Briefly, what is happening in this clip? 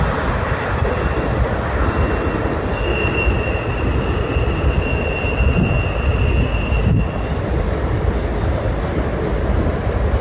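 Freight train cars rolling past with a steady rumble, while thin, high-pitched wheel squeals come and go.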